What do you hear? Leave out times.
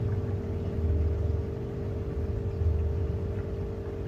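Aquarium pump humming steadily with water trickling.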